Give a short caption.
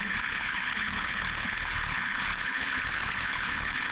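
USAC midget race car engine at racing speed, heard on board the car, its pitch falling and rising several times as it goes round the dirt oval.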